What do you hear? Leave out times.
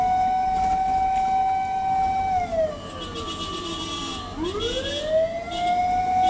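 Fire truck siren sounding in wail mode, heard from inside the truck's cab. Two slow cycles.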